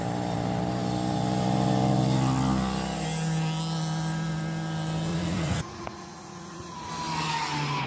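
Small 50cc two-stroke mini bike engine running hard at high revs, its note dropping about three seconds in. The sound breaks off abruptly two-thirds of the way through, and a small engine is then heard revving up near the end.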